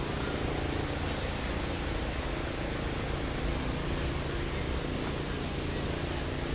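A loud, steady machine drone with a low hum and a broad hiss over it, holding even and unbroken throughout.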